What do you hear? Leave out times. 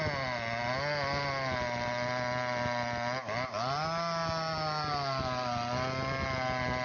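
Two-stroke chainsaw cutting through a sengon log, its engine note rising and falling as the chain works through the wood.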